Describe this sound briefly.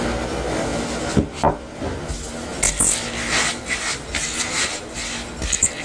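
A silicone spatula mixes granulated sugar into softened cream cheese in a glass bowl.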